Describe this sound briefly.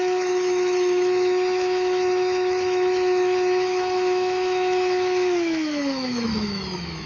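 Personal blender motor grinding roasted whole spice seeds to powder.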